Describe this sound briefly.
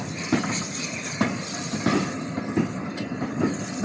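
Steam-hauled passenger train pulling out past close by.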